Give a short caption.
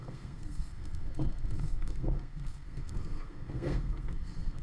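Irregular metallic clicks and light knocks from the camshafts and timing chain of an Audi 2.0T cylinder head, worked by hand and turned a little at a time to seat the exhaust cam adjuster's locating pin.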